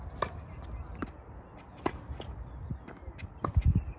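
Tennis ball struck by a racket: two sharp hits about a second and a half apart, with fainter ball bounces between, and a short low rumble near the end.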